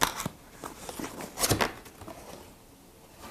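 A white cardboard product box being handled and opened: thin card scraping and crinkling as the lid and flaps are lifted, with a few sharp taps and clicks, the loudest about one and a half seconds in.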